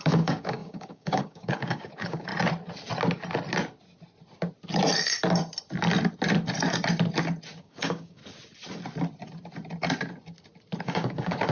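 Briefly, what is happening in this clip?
Rusty MP5 parts being handled: metal clinking and rattling against metal and against a plastic tub as wire is pulled off them and the parts are set down.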